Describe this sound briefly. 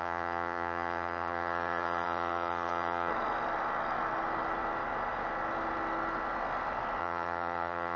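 Machine tool facing the deck of an aluminium ZAZ Tavria cylinder head, with a steady whir and cutting noise, to bring the argon-welded surface flat again.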